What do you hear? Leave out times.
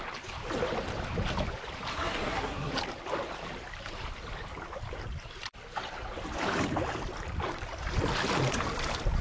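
Wind buffeting the microphone over water sloshing against the hull of a small outrigger boat at sea.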